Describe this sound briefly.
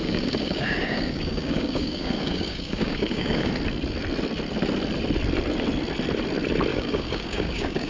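Mountain bike riding down a dirt singletrack: tyres rolling over dirt and the bike rattling over bumps.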